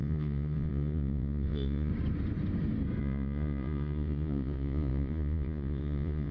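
Motorcycle running at low speed through dense traffic, heard from the rider's seat: a loud, steady low rumble of its engine mixed with the noise of the buses and cars around it.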